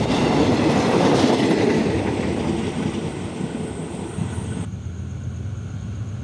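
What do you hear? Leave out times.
Freight train approaching and running through a station.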